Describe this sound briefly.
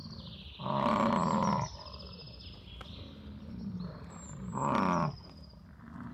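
Bison grunting and bellowing.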